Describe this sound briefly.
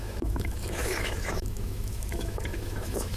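Close-miked eating: soft chewing and wet mouth smacks with irregular small clicks, as rice with spicy stir-fried salted fish is eaten by hand.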